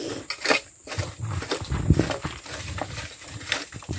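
Loose oil palm fruitlets being scraped up off the soil with a hand rake and scooped into plastic baskets: irregular scrapes and knocks.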